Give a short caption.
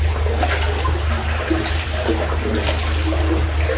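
Canal water splashing and trickling as a paddle dips and pulls through it from an inflatable kayak, in irregular strokes, over a steady low hum.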